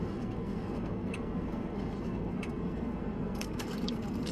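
Steady low hum inside a car cabin, with a few faint clicks near the end.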